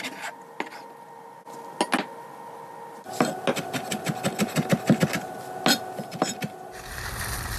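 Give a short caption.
Kitchen knife slicing raw beef on a bamboo cutting board: soft scraping strokes with irregular sharp taps of the blade on the board.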